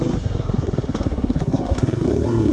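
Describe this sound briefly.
Beta 500 RRS single-cylinder four-stroke dirt bike engine running through tight woods, its revs rising and falling as the throttle is worked.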